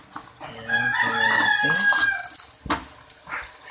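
A long pitched animal call lasting about two seconds begins about a second in, over the rustle of plastic packaging being handled; a single sharp knock comes near the end.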